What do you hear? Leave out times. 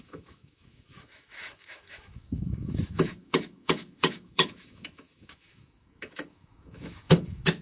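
Work on the rear anti-roll bar drop-link nuts: a run of metallic clicks and knocks from a ratchet spanner.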